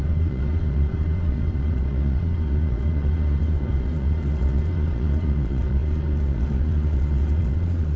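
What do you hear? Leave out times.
Cabin noise inside a Boeing 737-800 rolling along the runway: its CFM56 jet engines run at a steady pitch, with several held tones over a deep, continuous rumble from the wheels and airframe.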